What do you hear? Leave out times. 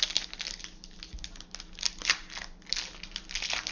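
Foil wrapper of a Magic: The Gathering Avacyn Restored booster pack crinkling as it is torn open by hand.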